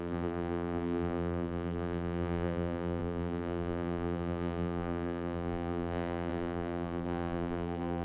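New York City subway train running, a steady loud rumble of wheels on rail with faint high-pitched whines over it.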